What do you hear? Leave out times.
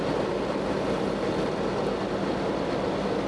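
A fire engine's engine and pump running steadily to supply the hose line: a loud, even drone with a hiss over it that holds unchanged throughout.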